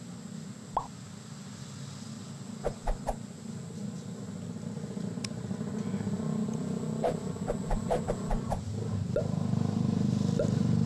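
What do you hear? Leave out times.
Distant motor vehicle running, its low hum growing slowly louder, with scattered short clicks and pops over it.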